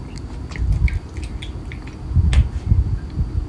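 Soft handling sounds of a plastic paint bottle and plastic paint palette on a tabletop as acrylic paint is poured out: scattered small clicks and two short spells of low thumping, about a second in and again about two and a half seconds in.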